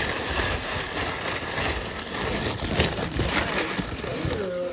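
White tissue paper crinkling and rustling as hands rummage through it in a gift box.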